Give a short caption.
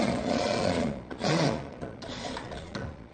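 Cordless power tool whirring in several bursts on a bolt at the rear leaf spring mount of a Jeep Cherokee XJ, backing it out so the spring can come out. The first three bursts are long and loud, the later ones short and fainter.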